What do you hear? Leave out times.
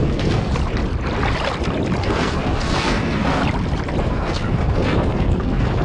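Water splashing and sloshing around a kayak, with many short, irregular splashes, under a heavy wind rumble on the microphone.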